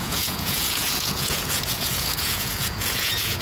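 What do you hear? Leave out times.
Digging a small hole in soil, with scraping and knocking of the digging tool in the dirt, and a metal detector sounding short high beeps over the target.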